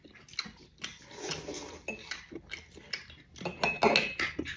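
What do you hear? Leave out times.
Chopsticks and a spoon clicking and knocking against a ceramic soup bowl, with several slurps of noodles and some chewing in between.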